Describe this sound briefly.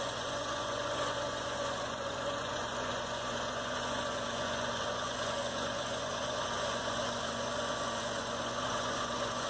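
Crawler bulldozer's diesel engine running steadily while the machine pushes wet mud with its blade.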